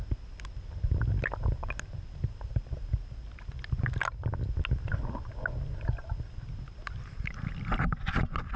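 Muffled low rumble of water heard through an underwater camera held just below the surface, with scattered knocks and clicks. About seven and a half seconds in, the camera breaks the surface and the sound turns to denser splashing and sloshing.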